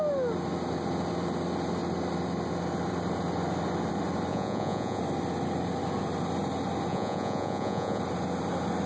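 Steady drone of an aircraft's engine heard from inside the cabin, with a brief tone that rises and then falls right at the start.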